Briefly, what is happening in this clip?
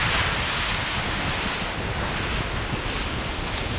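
Wind buffeting the microphone over sea surf breaking on rocks.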